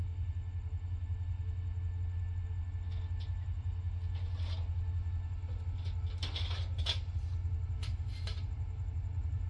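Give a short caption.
Diesel train approaching: a steady low engine rumble that slowly grows louder.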